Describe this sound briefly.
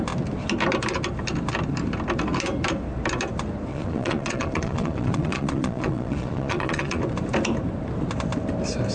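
A wrench working a brake line fitting at a metal frame bracket, with repeated short metallic clicks and scrapes.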